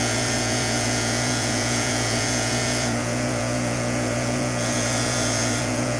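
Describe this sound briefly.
Bench grinder running with a steel wire wheel, wire-brushing small steel bicycle clamp parts clean.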